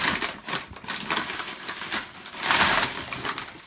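Shiny metallic wrapping paper being torn and crumpled as a present is unwrapped: irregular rustling and crackling, loudest about two and a half seconds in.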